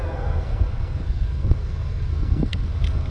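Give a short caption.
CSX freight train's lead diesel locomotive approaching with a steady low engine rumble that grows louder, while its air horn sounds the grade-crossing signal: two long blasts, a short one, and a final long one still sounding as the locomotive reaches the camera.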